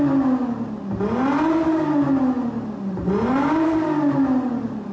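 Toyota Mark X 2.5-litre V6 revving through an aftermarket A Performance valve-controlled exhaust. It is blipped three times, the pitch rising quickly and sinking back more slowly about every two seconds.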